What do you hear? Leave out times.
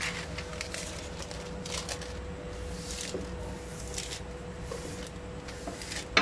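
Baking paper rustling and crinkling as it is laid over an oiled metal baking tray and smoothed flat by hand, in short scattered bursts.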